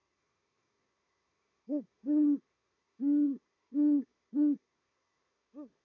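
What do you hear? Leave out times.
A pair of great horned owls hooting in a duet: one owl gives five deep hoots.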